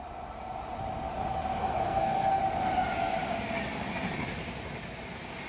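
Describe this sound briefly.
Express trains of AC passenger coaches passing at high speed, wheels clattering over the rail joints.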